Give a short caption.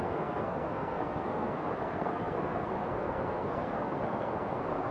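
Steady, soft white noise: a smooth, even hiss with little treble and no separate drops or clicks.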